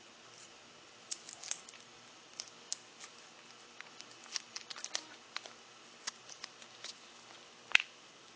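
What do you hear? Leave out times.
Siamese cat licking a squeeze-tube treat and smacking its lips: an irregular run of small wet clicks and smacks.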